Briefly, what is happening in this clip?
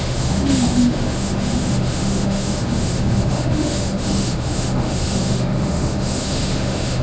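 A cloth rubbing oil into a wooden cutting board in repeated back-and-forth strokes, over a steady low hum.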